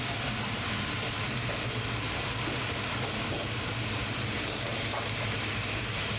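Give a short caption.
Diesel train pulling away from a station.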